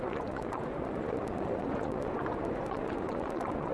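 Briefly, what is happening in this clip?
Street ambience: road traffic and wind on the microphone, a steady rushing noise with scattered small clicks and knocks from the walking camera.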